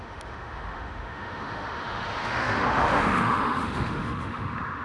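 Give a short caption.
A vehicle passing by.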